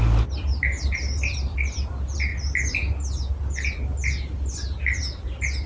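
Cape rock thrush chirping: a quick run of short, high chirps, roughly two to three a second, with brief pauses between groups.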